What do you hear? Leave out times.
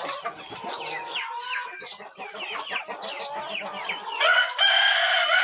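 A flock of chickens clucking and calling, with many short high chirps throughout.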